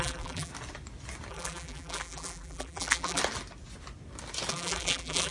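Plastic zip-top parts bag crinkling as it is handled, a run of irregular crackles.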